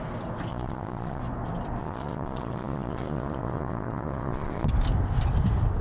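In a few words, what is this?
wind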